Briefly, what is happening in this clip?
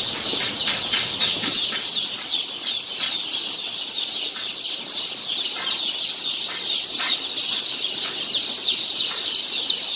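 A large brood of young Australorp and Rhode Island Red chicks peeping without pause in a dense, high-pitched chorus.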